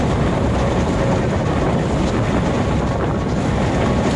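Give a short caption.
Express train running steadily, its running noise mixed with wind buffeting the microphone.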